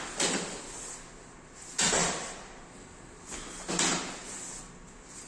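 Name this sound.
game buttons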